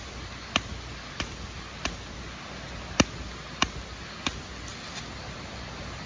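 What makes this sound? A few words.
striking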